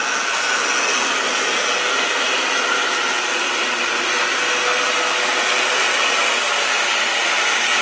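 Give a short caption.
HO-scale model steam locomotive running on track, its electric motor and gear drive making a steady whir that grows slightly louder as it nears.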